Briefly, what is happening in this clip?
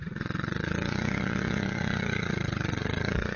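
Racing lawnmower's small petrol engine catching and running.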